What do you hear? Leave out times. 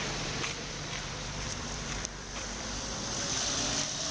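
Steady outdoor traffic noise, loud and unbroken, with a low hum underneath.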